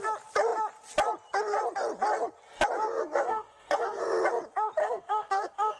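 Several coonhounds barking rapidly and excitedly at close range, their barks overlapping. Sharp clicks are mixed in among the barks.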